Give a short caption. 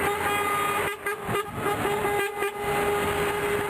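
Semi-truck air horns blowing long, held blasts as the trucks pass in convoy, several horns of different pitch sounding one after another and overlapping, over the rumble of diesel engines.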